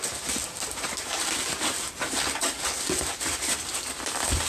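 Sellotape being peeled off a cardboard box and the box's flaps being handled: soft scattered crackles and rustles, with one sharp crack near the end.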